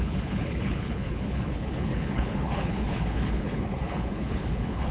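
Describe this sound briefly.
Steady tyre and engine noise of a car driving on a wet highway, heard from inside the cabin.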